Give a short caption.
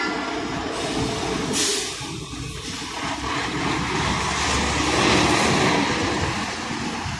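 A bus engine running close by.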